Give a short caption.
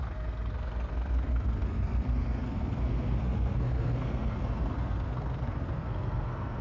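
A Land Rover Discovery's 2.0-litre SD4 four-cylinder diesel idling steadily with a low rumble.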